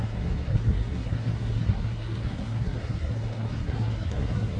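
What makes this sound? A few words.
boat engine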